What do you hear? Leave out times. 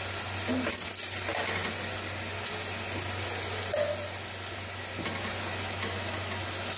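Sliced onions sizzling in oil in an open pressure cooker as they fry to a light golden colour, stirred with a metal spoon that scrapes and knocks against the pot now and then.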